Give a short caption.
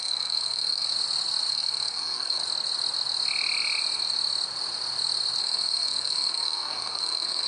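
Night forest ambience: a steady, high-pitched insect chorus.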